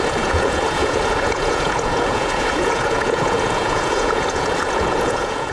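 Steady rushing and splashing of shallow river water as elephants wade across, fading a little near the end.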